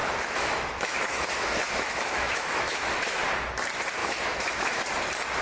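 A large audience clapping together in steady, dense applause.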